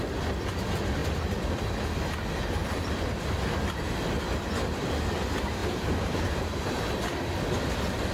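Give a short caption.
Freight train of covered hopper cars rolling past close by: a steady, even noise of steel wheels running over the rails, with no horn.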